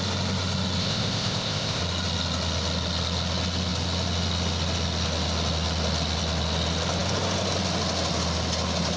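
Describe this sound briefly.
Claas Crop Tiger combine harvester running steadily under load as it cuts paddy, a continuous engine drone with a low steady hum.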